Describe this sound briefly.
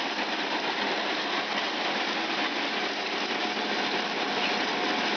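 Groundnut sheller running steadily: an even, dense mechanical noise from its shelling drum and fan that does not change.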